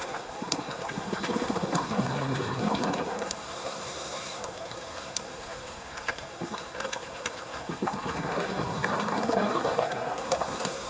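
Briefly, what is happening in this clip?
Scuba diver breathing through a regulator underwater.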